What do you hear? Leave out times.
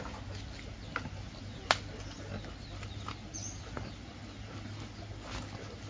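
Wild boar grunting faintly amid small scuffling clicks.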